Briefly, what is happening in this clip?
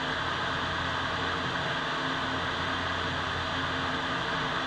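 Paint spray booth's ventilation fans running: a steady rush of moving air with a low hum underneath.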